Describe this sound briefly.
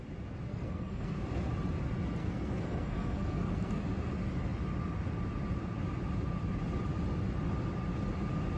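Steady road and wind roar inside a car cruising at expressway speed, deep and even throughout.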